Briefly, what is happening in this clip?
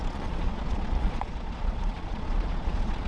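Steady loud rushing of wind and rain, with a deep rumble of wind buffeting the microphone.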